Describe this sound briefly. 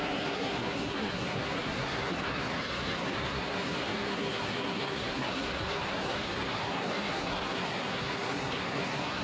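Mountain stream cascading over boulders: a steady, loud rush of water.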